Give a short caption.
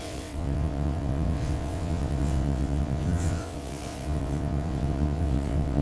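Steady low rumble and faint hum inside a Hyundai Tucson's cabin.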